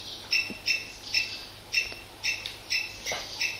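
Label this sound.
animal call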